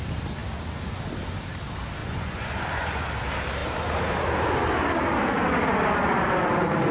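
T-33 Shooting Star jet trainer's single turbojet in a close flyby, its jet noise swelling louder from about two and a half seconds in. As it nears overhead the sound takes on a sweeping, falling, phaser-like tone.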